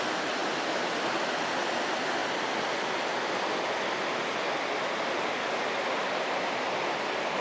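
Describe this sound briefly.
Mountain river rushing over rocks.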